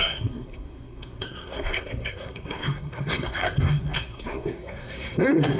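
A kitchen knife sawing through a cooked steak on a plate, with faint scraping and light clicks of cutlery against the plate.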